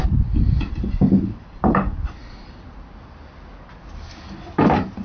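Square softwood spindle blanks handled on a workbench: wood sliding and rubbing, and knocking against the bench and each other. There is a sharp knock about one and a half seconds in and a louder one near the end.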